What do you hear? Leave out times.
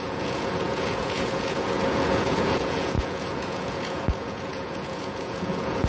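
Stick (MMA) welding arc struck from a MultiPro MMA 160 G-KRK inverter welder set to 120 amps.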